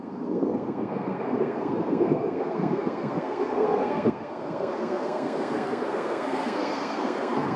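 Boeing 737-900 jet airliner's CFM56-7B engines on landing approach: a continuous rushing jet noise, with a faint high whine near the end. Strong wind is blowing on the microphone.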